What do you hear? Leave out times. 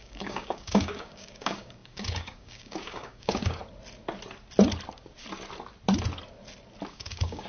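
Fingertips tapping and scratching on plastic bubble wrap.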